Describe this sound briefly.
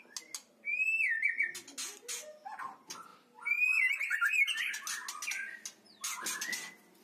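White-rumped shama (murai batu, 'stone magpie') singing: bursts of varied, rising and falling whistled phrases mixed with sharp clicks, separated by short pauses.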